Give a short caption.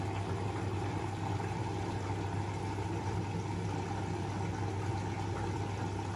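Front-loading washing machine in its wash cycle, the drum tumbling wet clothes so the water sloshes over a steady low hum.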